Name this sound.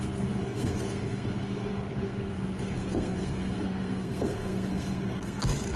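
knife chopping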